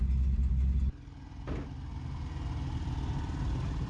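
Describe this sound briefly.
Ford 289 V8 in a 1965 Mustang fastback running.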